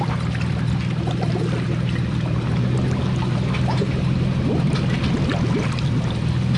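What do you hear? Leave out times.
Boat's outboard motor running steadily at low speed, growing slightly louder, with scattered light clicks and knocks over it.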